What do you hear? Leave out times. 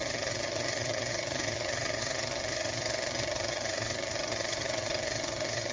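Steady, fast, even mechanical clatter that runs on unchanged, like a small machine running.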